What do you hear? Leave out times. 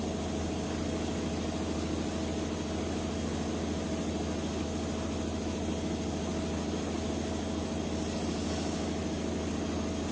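Steady low mechanical hum with a few faint steady tones over it, like a room appliance running.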